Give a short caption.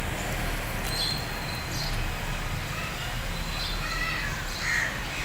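Crows cawing several times, short harsh calls over a steady low rumble.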